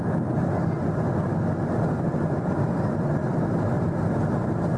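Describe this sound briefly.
Boeing 777-300 jet engines and rushing airflow heard inside the passenger cabin while the airliner climbs after takeoff. The roar is steady and unchanging.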